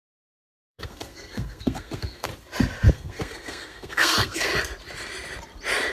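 Bare feet thudding on carpeted stairs during a stair-climbing exercise, starting about a second in, followed by hard, out-of-breath breathing from the exertion.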